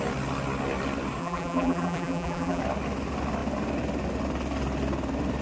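Light helicopter running loud and steady at close range with its main rotor turning, as it lifts off the helipad.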